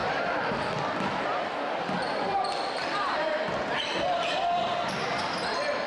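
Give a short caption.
A basketball bouncing on a hardwood gym floor during play, with players' sneakers squeaking, under the steady chatter of spectators in a large hall.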